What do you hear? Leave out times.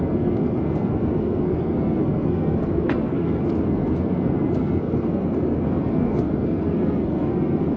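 Steady cabin noise inside a Boeing 787-9 airliner: an even, low rush of air and engine noise that holds unchanged.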